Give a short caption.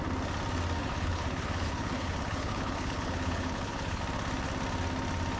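Engine of a concrete mixer running steadily.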